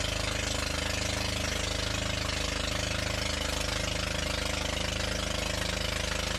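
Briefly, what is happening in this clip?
Outrigger motor boat's engine running steadily while under way, with water rushing and splashing along the hull and outrigger floats.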